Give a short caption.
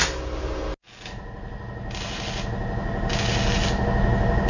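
A power tool or welder working metal on a truck frame in short bursts of noise over a steady machine hum.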